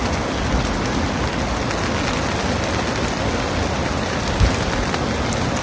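Steady rain falling, with scattered drops and a low rumble underneath; a single brief low thump about three-quarters of the way in.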